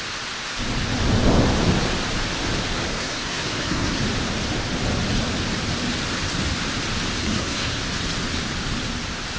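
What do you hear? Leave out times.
Steady rain, an even hiss.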